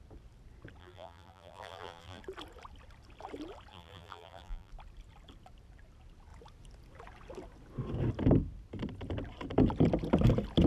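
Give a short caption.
Water splashing and sloshing against a kayak.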